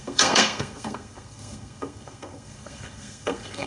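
Wooden clatter from a foosball table: one sharp clack about half a second in, followed by a few faint knocks.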